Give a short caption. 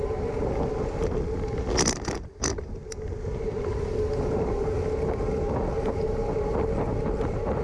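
Riding noise from a bicycle moving along a city street.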